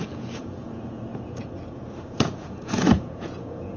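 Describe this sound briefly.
Kitchen knife slitting packing tape on a cardboard box, with scattered taps, scrapes and crackles of the cardboard and tape as the box is handled and turned over.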